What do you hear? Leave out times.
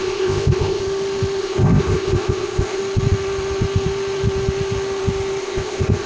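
A steady electrical-sounding hum with soft, irregular low thumps and rustles from hands twisting thin headphone wires together close to the microphone.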